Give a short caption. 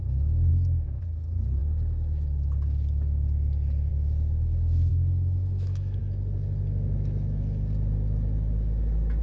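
Ford Ranger's 2.3-litre four-cylinder engine running through a Thrush glasspack exhaust, heard from inside the cab while driving.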